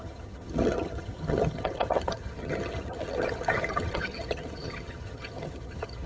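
Muffled water noise picked up by a camera underwater, with bubbles and swirling water. Sharp clicks sound in a quick cluster about two seconds in and once more just after four seconds.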